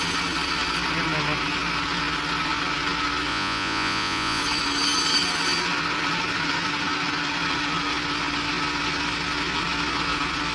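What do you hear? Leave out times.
Meat band saw running steadily with a constant motor hum, while a blade slices pork hind leg.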